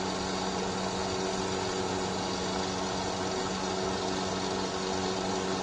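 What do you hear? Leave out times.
Ningbo Singfun electric space heater running, its fan motor giving a steady hum over an even rush of blown air.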